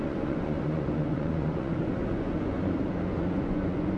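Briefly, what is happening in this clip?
Engine and road noise inside the cabin of a moving city bus: a steady, loud drone with a low engine hum whose pitch shifts slightly now and then.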